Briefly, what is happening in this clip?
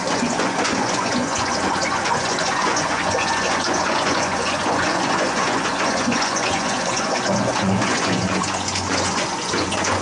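Water running and bubbling steadily in a home aquarium, with many small crackles and a faint low hum that comes and goes.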